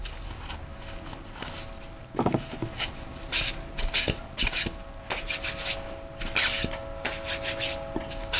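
Soft, irregular rubbing and rustling of fingers pressing and adjusting a strip of guipure lace on a foam head form, with light crackles as the lace is handled.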